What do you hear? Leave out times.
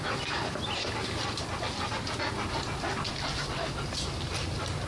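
A dog panting heavily and steadily while two dogs tussle at close range.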